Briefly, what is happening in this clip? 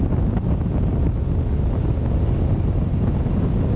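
Steady heavy wind noise on the microphone of a Suzuki M50 cruiser motorcycle at highway speed, with the bike's engine and road noise mixed in underneath.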